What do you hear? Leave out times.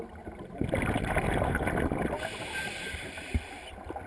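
Scuba diver's breathing through a regulator, recorded underwater.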